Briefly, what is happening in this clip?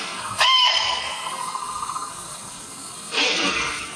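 Outdoor nature ambience: a steady, rapidly pulsing insect trill.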